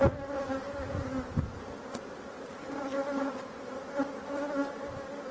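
Honeybees buzzing in a steady hum over an open hive of a large colony while frames are lifted out. There are a couple of short knocks near the start.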